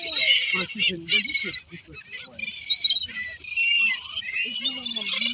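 A feeding flock of seagulls and ducks calling: many overlapping high, gliding cries, with some lower calls among them.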